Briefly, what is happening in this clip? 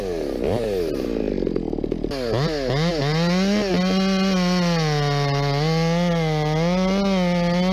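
A low steady engine drone.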